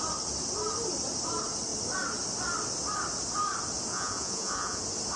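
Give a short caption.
Steady high-pitched drone of cicadas.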